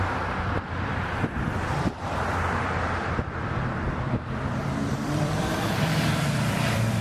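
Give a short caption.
A convoy of heavy army trucks, a fire engine and police motorcycles driving past close by. The engines swell and fade as each vehicle passes.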